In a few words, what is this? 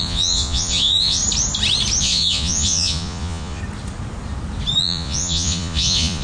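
bird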